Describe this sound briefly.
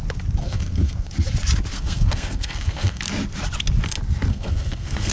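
Wind rumbling on the microphone, with scattered small knocks and clicks that come at no regular pace.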